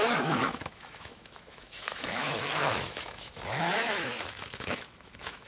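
Zipper being drawn along an annex draught skirt in three long pulls, joining the skirt to the annex base.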